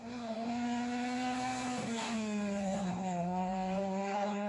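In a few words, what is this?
rally car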